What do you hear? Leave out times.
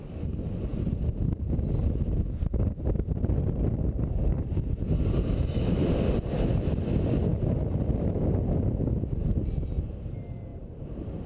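Wind rushing over the microphone of a paraglider pilot's body-mounted camera in flight.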